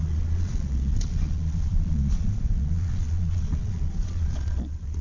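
Loud, steady low rumble on the camera microphone, like wind buffeting or handling noise, with a few faint ticks. It cuts off abruptly at the end.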